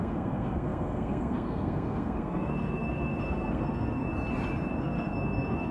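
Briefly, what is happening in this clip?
Class 399 tram-train standing at the platform with its onboard equipment running: a steady hum.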